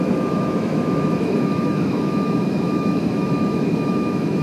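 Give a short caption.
Steady cabin noise of a CRJ1000 jet airliner in flight.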